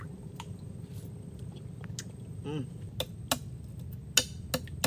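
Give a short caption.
A machete blade knocking and prying at oyster shells stuck to a mangrove log.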